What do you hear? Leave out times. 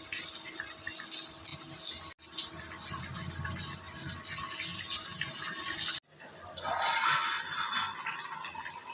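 Prawn and capsicum masala curry bubbling at a steady hissing simmer in a clay pot.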